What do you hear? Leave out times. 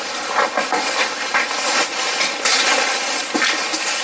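Footsteps of a person walking, an irregular series of crunching and knocking steps, first over snow and then on the hard floor inside a brick barrack.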